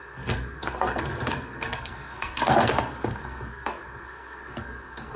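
Small plastic clicks and rattles of wire-harness connectors being handled and pushed together on a washing machine's control board, irregular, with the loudest cluster of clicks about two and a half seconds in.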